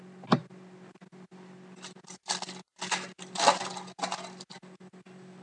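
Trading cards and a clear plastic card sleeve being handled: a sharp click about half a second in, then a few seconds of plastic crinkling and card rustling. A steady faint electrical hum runs underneath.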